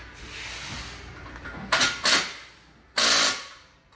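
Three short, loud bursts of hissing, like a compressed-air tool in the workshop, about two seconds in, just after, and the loudest a little past three seconds.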